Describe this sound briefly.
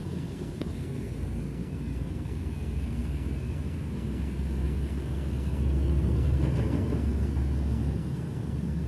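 Road traffic passing: the engines of trucks, cars and motorbikes.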